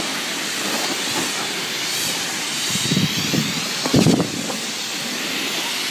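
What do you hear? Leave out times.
Snowboard base and edges sliding and scraping over packed snow, with wind rushing over the phone's microphone: a steady hiss that grows louder as the board picks up speed.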